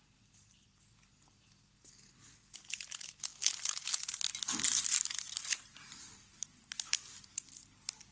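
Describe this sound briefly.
Foil wafer wrapper crinkling as it is handled and the wafers are pulled out of it. It comes in two spells.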